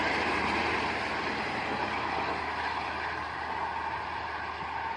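Traffic on the toll road: a coach bus and a truck passing at speed, a steady rush of tyre and engine noise that slowly fades as they move away.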